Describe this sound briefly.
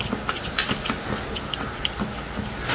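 Small parts of a solar car kit being handled and fitted together: irregular light clicks and rustling.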